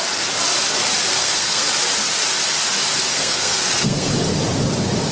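Heavy rain pouring down steadily on a paved street. About three and a half seconds in, a low rumble joins the rain.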